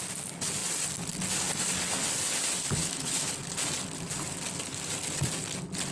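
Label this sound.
plastic bag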